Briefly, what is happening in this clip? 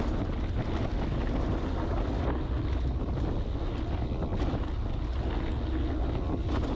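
Wind buffeting the microphone of a handlebar-mounted action camera as a mountain bike rolls fast over a dirt trail, with tyre rumble and scattered knocks and rattles from the bike over bumps.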